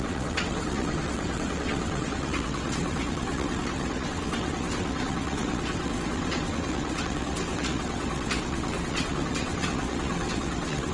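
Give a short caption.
A screw-type oil expeller press running steadily in an oil mill: a continuous loud mechanical hum and rattle with a steady low tone and fine regular ticking.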